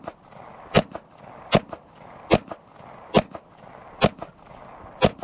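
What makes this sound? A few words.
pistol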